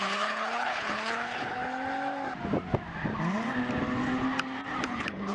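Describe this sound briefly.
Drift cars sliding: engines revving up and down again and again over the screech of spinning tyres.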